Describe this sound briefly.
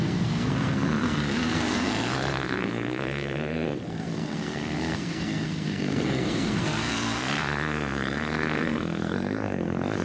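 MX2 motocross bike engines revving hard and dropping back, their pitch rising and falling repeatedly as the riders accelerate out of corners and over jumps.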